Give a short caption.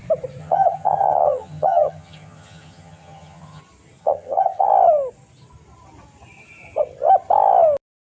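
Spotted dove (tekukur) cooing: several phrases of short coos, each closing on a longer coo that falls in pitch. Between phrases the sound cuts out to complete silence a few times.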